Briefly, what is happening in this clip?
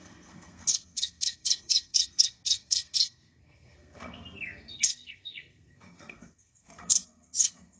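Male velvet-fronted nuthatch (rambatan) calling with sharp, high chips. The chips come singly and in pairs.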